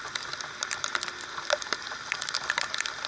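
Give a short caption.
Heavy rain.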